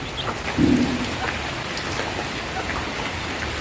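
Steady rain falling, an even hiss throughout, with one short low sound about a second in.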